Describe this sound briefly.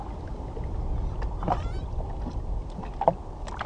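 Wind buffeting the action-camera microphone and water slopping against the jet ski's hull.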